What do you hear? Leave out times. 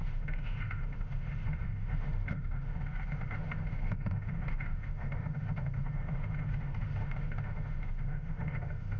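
Steady wind buffeting the microphone, mostly a low rumble, with a polyester flag flapping on its flagpole in short irregular flicks.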